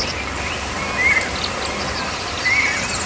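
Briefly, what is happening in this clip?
Birds calling.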